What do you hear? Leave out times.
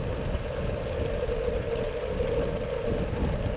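Steady wind and road rumble on a bicycle-mounted action camera while riding a Brompton folding bike, with a steady hum throughout and city traffic behind.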